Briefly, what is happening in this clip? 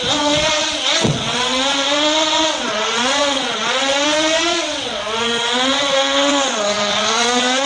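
Small two-stroke nitro glow engine of a 1/16-scale Sportwerks Chaos RC buggy, revving up and down again and again as the buggy is driven hard around the track.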